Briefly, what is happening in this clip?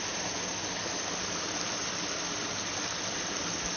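Small stream flowing steadily: a constant, even rush of running water.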